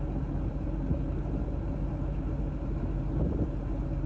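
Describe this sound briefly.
Ferry engine running with a steady low drone and hum, heard from on board the boat. The sound changes abruptly several times, shifting between a deeper rumble and a smoother hum.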